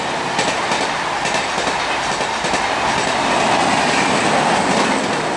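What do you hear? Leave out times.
Passenger coaches of an express train rushing past at speed, the wheels clattering over rail joints.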